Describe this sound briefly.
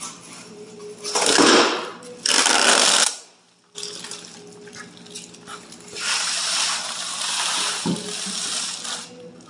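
Plastic wrapping crinkling and rustling as a long plastic-wrapped part is handled and pulled out of a wooden crate.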